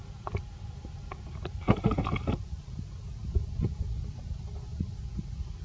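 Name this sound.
monkey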